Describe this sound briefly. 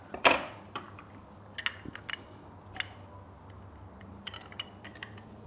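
A knife cutting limes in half on a plastic cutting board.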